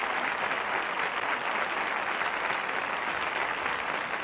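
A large audience applauding, a dense steady clatter of many hands that eases off a little near the end.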